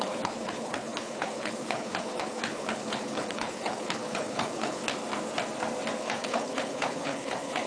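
A husky puppy's paws striking a moving treadmill belt at a steady trot, about four footfalls a second, over the steady hum of the treadmill motor.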